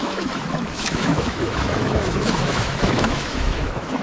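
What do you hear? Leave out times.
Kayak paddle strokes splashing into the water, over the steady rush of a fast-flowing river around the hull.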